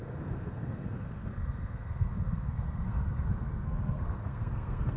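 Motorcycle running along a road, a steady low engine and road rumble that grows a little louder in the middle.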